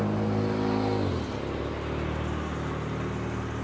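A motor vehicle passing on the road, its engine note loud and steady, then dropping in pitch about one and a half seconds in as it goes by, and continuing lower.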